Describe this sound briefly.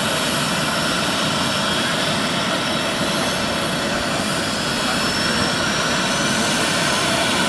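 Turbine engine of a giant-scale RC AH-64 Apache model helicopter running on the ground with the rotors turning: a steady high whine.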